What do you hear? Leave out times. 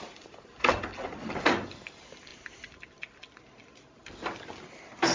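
Goats nosing and nibbling right at the microphone, with rustling and a few short knocks, about four in all, as they bump the camera and the wooden pen rails.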